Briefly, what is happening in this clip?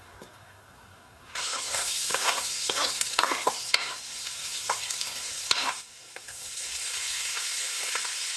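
Plastic crackling as a tray of shrimp is cut open.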